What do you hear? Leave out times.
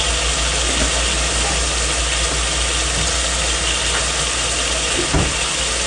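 Thin onion-and-spice masala boiling hard in a steel pot: a steady bubbling sizzle.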